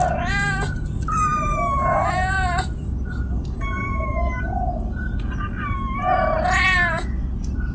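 Kitten meowing over and over: about four high mews, the longest about one and a half seconds in and the loudest about six and a half seconds in, with short faint peeps between them.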